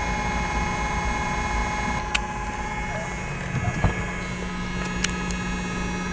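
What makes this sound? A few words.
machine hum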